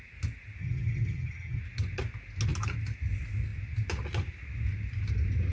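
Plastic LEGO Technic gears and parts clicking as the model is worked by hand, with scattered sharp clicks, a cluster midway and another about two-thirds through, over a low handling rumble.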